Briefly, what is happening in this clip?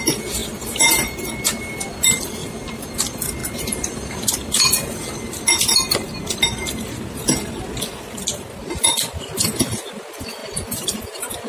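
Chopsticks and a white Asian soup spoon clinking and scraping against a white bowl of noodle soup while eating: irregular sharp clinks.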